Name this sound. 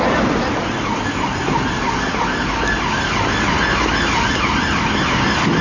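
ambulance siren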